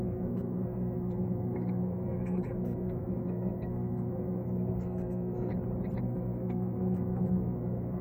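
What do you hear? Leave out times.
A steady low hum with several fixed tones, unchanging throughout, with a few faint ticks scattered through it.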